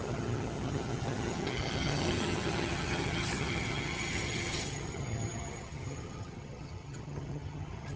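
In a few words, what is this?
tram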